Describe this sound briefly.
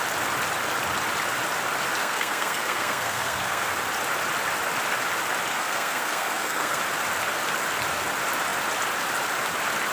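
Steady rain falling: an even hiss of many drops that never lets up.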